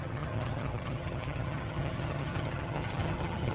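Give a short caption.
2005 Mazda RX-8's two-rotor Renesis rotary engine running at low speed as the car rolls slowly closer.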